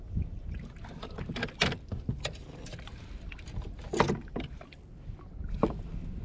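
Handling noise on a fishing kayak: a few sharp knocks, the loudest about one and a half, four and five and a half seconds in, over a low steady rumble of wind on the microphone.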